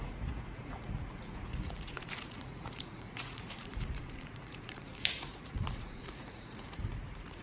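Clear plastic toy packaging being handled: blister trays and a bagged instruction sheet crinkling, with scattered light clicks and taps. One sharp click about five seconds in is the loudest.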